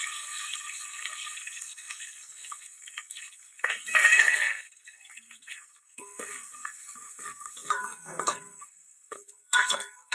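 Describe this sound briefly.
Chopped onion sizzling in hot oil in an aluminium pot over a wood fire.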